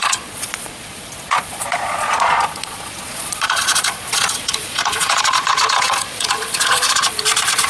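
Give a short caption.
Irregular clicking and clinking of hand tools and metal parts as a pool heater is reassembled.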